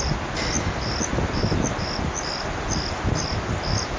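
An insect chirping in a steady rhythm, about two high chirps a second, over an irregular low rumble.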